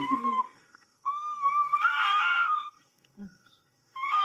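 A dog whining: long, high, drawn-out whines with a nearly steady pitch. One fades out just after the start, a full whine of nearly two seconds comes about a second in, and another begins near the end.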